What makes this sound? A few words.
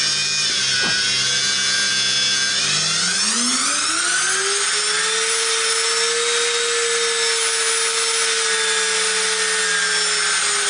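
trim router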